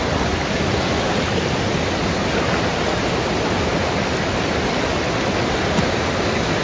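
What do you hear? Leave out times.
Steady rush of a shallow mountain stream running over rocks.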